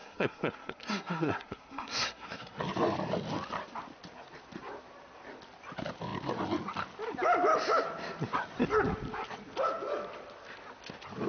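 Dogs barking in bouts during rough play, a golden retriever and a large black dog, with a few sharp knocks about half a second in.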